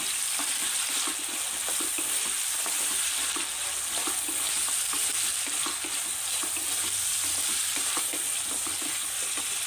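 Shallots, onion, dried red chillies and curry leaves sizzling steadily in hot oil in a kadai, while a wooden spatula scrapes and knocks against the pan over and over as they are stirred and sautéed.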